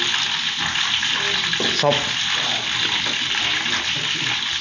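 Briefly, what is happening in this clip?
Oil sizzling steadily in a wok as food fries: a constant high hiss.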